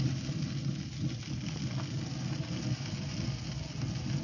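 Pellet Pro pellet grill running with its lid open, its combustion fan and fire making a steady low rumble.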